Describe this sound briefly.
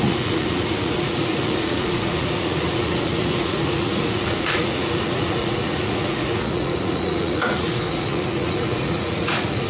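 Pocket NC v2-50 desktop CNC mill.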